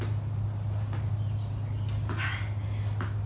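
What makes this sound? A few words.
footsteps on mat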